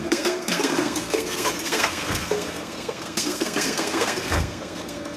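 Metal clanking and clattering: a series of sharp strikes, several with a short ringing tone, over a steady background din.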